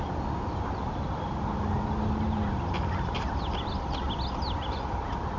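Ducklings peeping: a quick run of short, high chirps, some rising and some falling, about halfway through, over steady low background noise.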